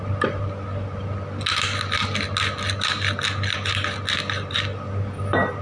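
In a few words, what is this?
pepper grinder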